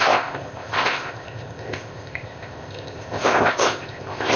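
Small 50-watt electric water pump running with a steady low hum, pushing water through a clear hose. A few short handling noises come over it: the loudest just after the start, others around a second in, at about three and a half seconds, and near the end.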